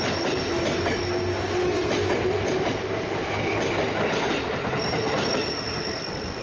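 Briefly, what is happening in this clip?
An electric train runs through a Japanese level crossing while the crossing's warning bell rings.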